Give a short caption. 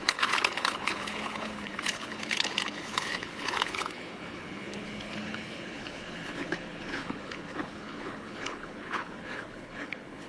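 Two white-tailed deer bucks sparring: antlers clattering together and hooves scuffing through dry leaf litter.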